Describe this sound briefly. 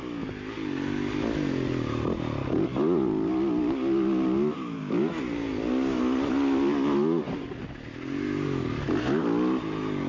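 Motocross bike engine heard from on board, revving hard and dropping again over and over as the rider opens and closes the throttle and shifts gears around the track.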